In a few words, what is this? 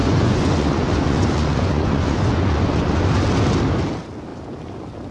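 avalanche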